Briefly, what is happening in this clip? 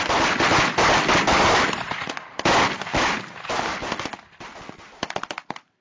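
Gunfire on a shooting range from several pistols and rifles: many sharp shots, some single and some in quick overlapping strings.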